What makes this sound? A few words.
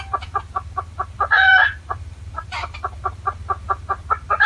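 chicken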